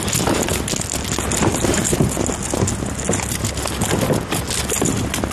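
Close handling noise as a bluefish is reeled in and brought alongside a kayak: a dense run of irregular clicks and knocks from the rod, reel and hull, with one sharp knock about two seconds in.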